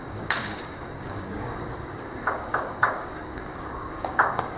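Table tennis ball clicking off the Cornilleau table and the players' rackets. A single click comes first, then from about halfway a quick back-and-forth run of clicks as a rally gets going.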